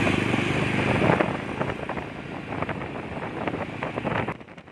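Jawa 42 motorcycle on the move, with engine and road noise and wind buffeting the microphone; the sound drops away sharply near the end.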